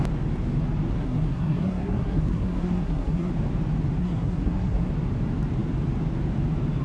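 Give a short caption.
Steady low rumble of a ferry's engines, with water churning along the hull as the ship pulls away from its berth.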